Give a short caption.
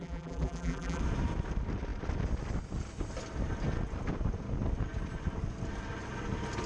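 Valtra A93 tractor's four-cylinder diesel running under load while an Agrimaster KP 2600 flail mower spins and cuts verge grass, a steady mechanical drone with an uneven low rumble. Wind buffets the microphone.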